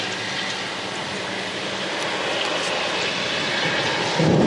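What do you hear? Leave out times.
Steady rain falling.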